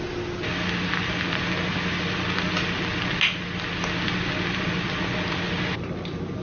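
Sliced mushrooms sizzling and crackling in hot butter in a skillet, with one sharp click about halfway through. Near the end the sizzling quiets as heavy cream is poured into the pan.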